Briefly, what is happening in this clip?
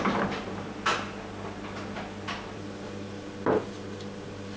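Braising liquid trickling through a mesh strainer into a saucepan.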